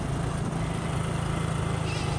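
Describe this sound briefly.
Motorbike engine running steadily while riding, its low engine note holding almost constant.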